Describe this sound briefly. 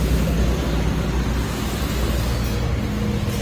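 Two-stroke backpack leaf blower engine running steadily, with the rush of air through the fan and hose.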